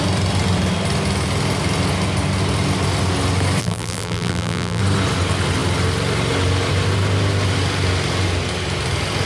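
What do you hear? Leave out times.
Low, steady rumble of a CSX train's diesel locomotives running out of sight, swelling and easing slightly.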